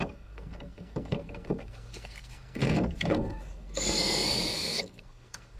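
Drill driving Torx screws into a truck-bed rail: handling clicks and rattles, then short runs of the drill, the longest about a second with a high whine.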